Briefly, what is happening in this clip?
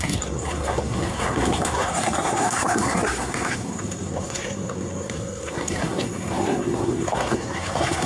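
Water splashing and sloshing as Labrador puppies swim.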